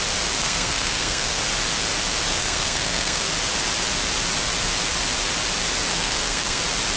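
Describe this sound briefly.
Steady hiss of recording noise with no speech, broken by a few faint short pops now and then.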